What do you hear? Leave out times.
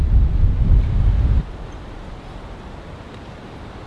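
Hand saw cutting through wood in quick, even strokes.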